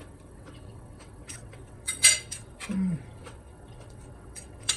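A metal fork clinking and tapping against a ceramic plate while eating: a few sharp clinks, the loudest about two seconds in, and a couple more near the end.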